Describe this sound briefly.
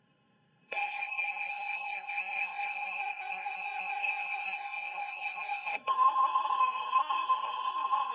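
Reecom weather alert radio sounding an alarm.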